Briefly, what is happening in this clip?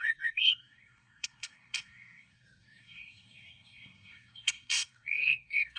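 White-rumped shama calling in short repeated phrases of rising and falling whistled notes, broken by sharp clicking chatter (the 'ketrekan' call).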